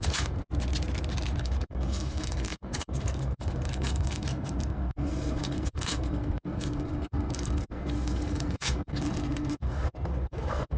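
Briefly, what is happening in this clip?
Packaging being handled: rustling, scraping and tearing, with many sharp snaps and clicks. It stops and starts abruptly again and again.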